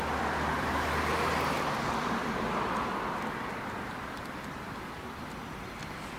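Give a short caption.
Steady city street traffic noise.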